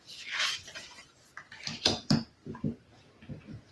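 Tarot cards being handled on a wooden tabletop: a soft sliding swish, then several light taps and clicks as cards are picked up and laid down.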